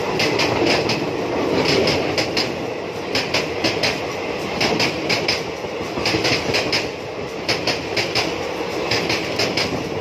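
Coaches of the Prasanthi Express passenger train passing close by: a steady rolling rumble, with the wheels clacking over the rail joints in quick groups of clicks about every second and a half.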